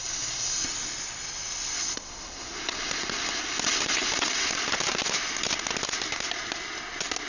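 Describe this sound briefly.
Small ground fountain firework, a Weco 'Angry Bert' gold-glitter fountain, lit.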